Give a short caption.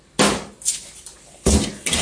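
Hands tossing small oiled potatoes in a plastic mixing bowl to coat them in oil, salt and parsley: a continuous wet rustling, with potatoes knocking against the bowl.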